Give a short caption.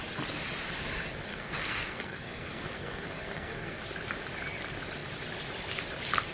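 Pouring and trickling in the kitchen.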